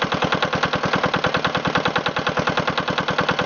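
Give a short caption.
Small single-cylinder engine-driven water pump running steadily with a fast, even beat as it pumps water from the pond through its hoses.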